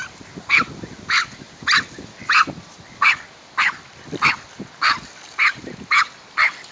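A small dog barking steadily and rhythmically, a short yap about every half second.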